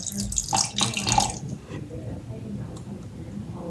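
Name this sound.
pouring liquid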